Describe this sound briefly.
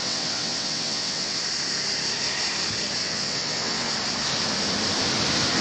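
Surf washing onto the rocky beach below, under a steady high-pitched chorus of insects.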